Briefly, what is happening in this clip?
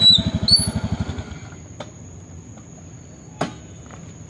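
Motor scooter engine running close by.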